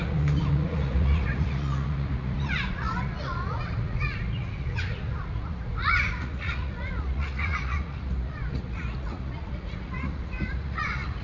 YiJiang Park, Taipei City - Kids game noise
Kids game noise, Sitting in the park, Traffic Sound, Birds sound
Please turn up the volume a little.
Binaural recordings, Zoom 4n+ Soundman OKM II
Taipei City, Taiwan, 17 February 2014